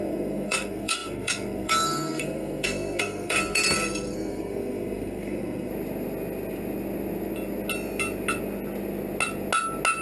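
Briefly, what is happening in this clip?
Blacksmith's hand hammer striking hot iron on an anvil while forging a fire poker.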